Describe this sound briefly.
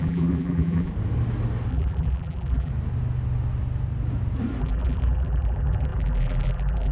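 City road traffic: car and van engines running and passing close by, a steady low rumble that shifts in pitch as vehicles come and go.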